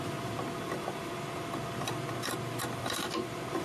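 Ethernet cable's RJ45 plug being pushed at the Ethernet shield's jack: a few small plastic clicks about halfway through, then a quick cluster of clicks near the end, over a steady low hum.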